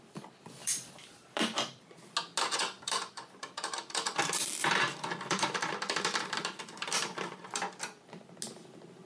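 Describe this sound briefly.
Irregular clicks and knocks of a screwdriver and Phillips screws working on an exercise bike's plastic cover, with plastic tapping and scraping as the cover is handled.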